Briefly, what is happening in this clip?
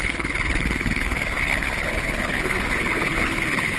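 Helicopter landing and running close by.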